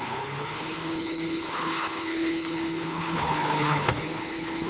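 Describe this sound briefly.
Braun MultiQuick 9 hand blender's motor running with its blade grinding almonds while pressed down hard.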